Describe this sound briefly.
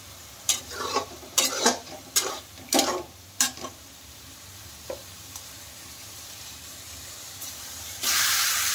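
Flat spatula stirring and scraping diced turnip in a desi-ghee masala in a coated kadhai, in clusters of quick scrape strokes with pauses between.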